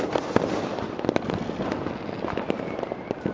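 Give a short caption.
Fireworks going off.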